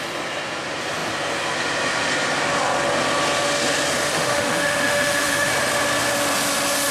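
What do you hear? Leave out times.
A GO Transit bilevel commuter train departing and passing.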